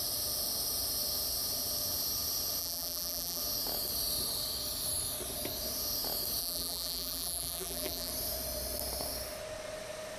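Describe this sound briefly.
TIG welding arc hissing steadily.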